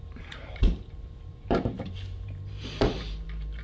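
Three sharp knocks or taps, spaced about a second apart.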